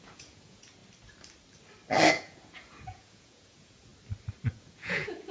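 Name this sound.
dog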